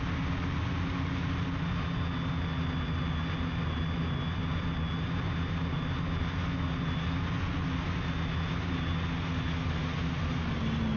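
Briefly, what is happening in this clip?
Multirotor drone's electric motors and propellers running steadily, heard from a camera on the airframe.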